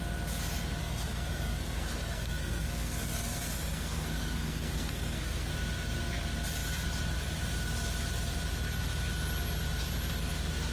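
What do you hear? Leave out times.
A truck-mounted engine runs steadily at an even pitch under a constant hiss. A few short bursts of high noise stand out now and then.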